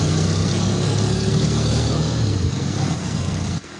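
Auto-rickshaw engine running steadily, heard from the passenger seat: a loud low hum with a rattling noise over it. It stops abruptly near the end.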